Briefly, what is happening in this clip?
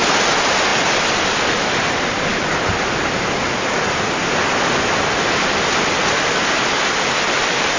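Calm sea waves breaking and washing ashore in a continuous rush of surf that swells and falls with each wave.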